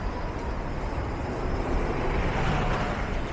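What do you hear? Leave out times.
City street traffic: a steady rumble of passing vehicles.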